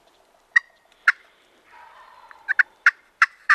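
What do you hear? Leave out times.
Turkey calling.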